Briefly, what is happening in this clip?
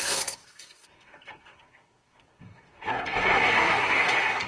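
Metallic rattling and clunking of a wire crab pot and gear in a small boat, many quick knocks and clicks.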